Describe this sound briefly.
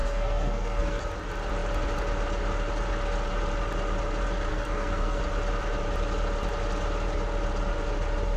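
Merlo 42.7 140 TurboFarmer telehandler's diesel engine idling steadily with a steady whine, heard inside the cab with the door open.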